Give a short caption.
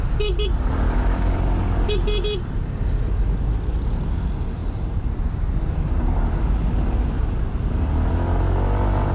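Riding a Honda SH150i single-cylinder scooter in city traffic. A steady low rumble of wind and road noise runs under the scooter's engine note, which rises and falls several times as it speeds up and slows.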